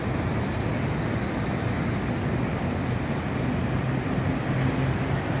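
Steady low rumble of city traffic, an even wash of engine and road noise.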